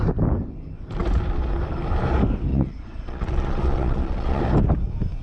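Wind rushing over the camera microphone with the tyres of a YT Dirt Love aluminium dirt jump bike rolling on packed dirt. The noise drops away briefly twice, about half a second in and again about two and a half seconds in.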